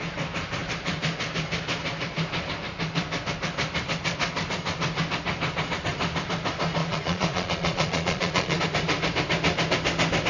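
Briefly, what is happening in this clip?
Puffing Billy narrow-gauge steam train. First the carriages rumble and clatter past on the rails.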